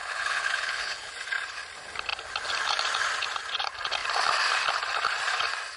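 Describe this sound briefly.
Skis sliding and scraping over packed snow: a hissing scrape that swells and fades with each turn, with small scratchy clicks.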